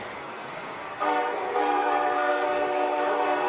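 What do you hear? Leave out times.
A CSX GP40-2 diesel locomotive's K5LA five-chime air horn sounds long, long, short, long, the grade-crossing signal pattern. Under it runs the steady rumble and wheel clatter of the freight train rolling by.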